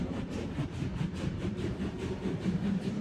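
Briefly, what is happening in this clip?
Steam-hauled passenger train running, heard from an open carriage window: wheel and rail noise with fast, even pulsing over a steady low drone. The train is hauled by class 01 express steam locomotive 01 150.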